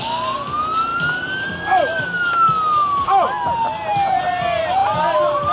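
A siren wailing: one tone climbs for about two seconds, slides back down for about three, then starts to climb again near the end. Voices shout over it.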